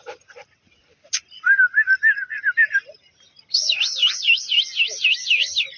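A bird calling: a short warbling whistle, then a louder, higher whistle that wavers up and down about four times a second.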